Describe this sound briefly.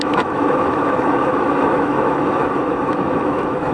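Steady wind rush and road noise picked up by a bicycle-mounted action camera riding at around 20 mph in a bunch of road cyclists, with a constant hum running through it.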